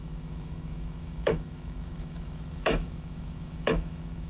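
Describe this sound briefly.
Two axes chopping into a standing tree trunk in turn.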